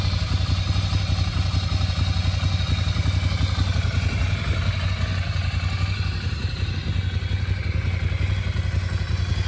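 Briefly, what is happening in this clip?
Ducati Scrambler Cafe Racer's 803 cc air-cooled L-twin idling steadily with a fast, even pulse.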